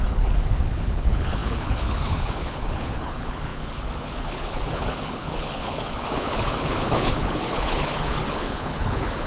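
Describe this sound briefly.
Waves surging and washing against the jetty's rocks.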